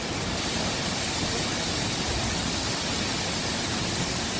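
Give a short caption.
Waterfall pouring into a rock pool: a steady, unbroken rushing of falling water.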